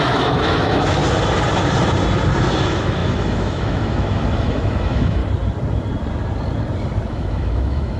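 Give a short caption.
Boeing 737-300 airliner's CFM56 jet engines on landing approach, passing overhead.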